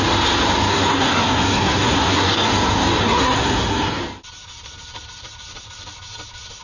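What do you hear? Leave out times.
Scratchy abrasive scrubbing on the grater's sheet-metal housing, done by hand with an abrasive pad.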